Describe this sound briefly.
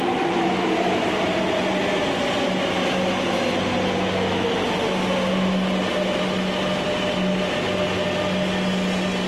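Madrid Metro electric train pulling into an underground station: a steady running noise of wheels on rail, with a motor whine that falls in pitch as it slows to a stop.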